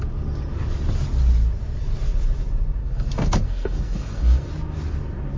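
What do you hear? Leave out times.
Duramax diesel engine of a GMC tow truck running steadily, heard from inside the cab while the truck is driven.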